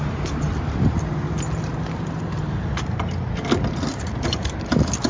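A bunch of car keys jangling and clinking in a hand as they are sorted through for the trunk key, with scattered sharp clinks that come thicker in the second half.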